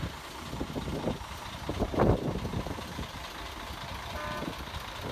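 Large diesel coach engine idling with a steady low rumble, with a loud rushing burst about two seconds in and a short beep near the end.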